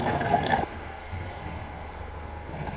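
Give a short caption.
Underwater diver's breathing gear.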